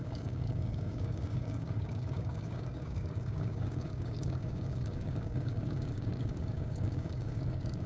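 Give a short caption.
Gas stove burner burning with a steady low rush of flame.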